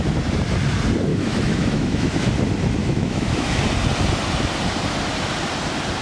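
Ocean surf breaking and washing up the beach, with wind buffeting the microphone in a heavy low rumble.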